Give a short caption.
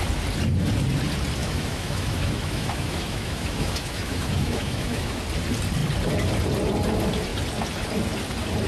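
Steady rain with rolling thunder.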